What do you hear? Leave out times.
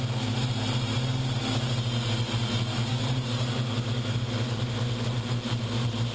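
Parrot AR.Drone quadcopter's four motors and propellers running close to the microphone.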